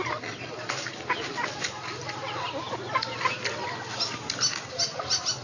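Chickens clucking in the background, mixed with sharp close clicks and crackles from raw leafy greens being handled and eaten. The clicks come thicker in the second half.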